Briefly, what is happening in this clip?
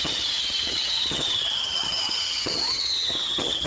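Daytime fireworks: several loud whistles gliding up and down in pitch over a hiss of sparks.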